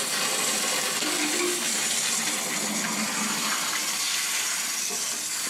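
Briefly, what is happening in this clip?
Water Saber cleaning wand spraying a jet of water into a small residential boiler's soot-clogged heat exchanger.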